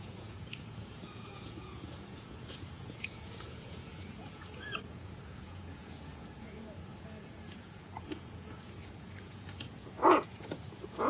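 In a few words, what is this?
insects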